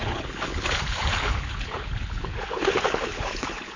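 A hooked bowfin (mudfish) splashing in the water as it is played to the side of the boat, with wind rumbling on the microphone.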